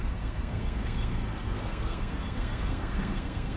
in the Park, Traffic Sound
Sony PCM D50+ Soundman OKM II
Yilan County, Taiwan, July 2014